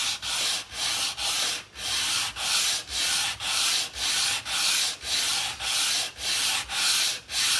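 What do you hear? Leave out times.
Hand sanding.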